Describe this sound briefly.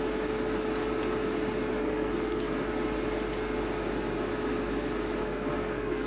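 Steady electrical hum with a constant low tone, and a few faint, scattered computer mouse clicks.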